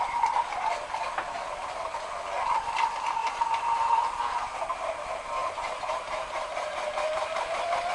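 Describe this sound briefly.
NSD Powerball gyroscopic wrist trainer's rotor spinning at about 16,000 rpm, a steady whine with a buzzing rattle from the ball's casing.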